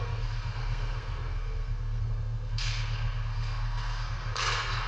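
Ice hockey play on the rink: two sharp, hissing cracks about two seconds apart, one past the middle and one near the end, over a steady low hum.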